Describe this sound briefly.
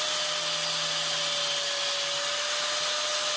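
Angle grinder with a cutting disc slicing down the side of a cordless drill's metal chuck to nip the threads and break its clamp on the spindle. Knocks and clatter of handling come first.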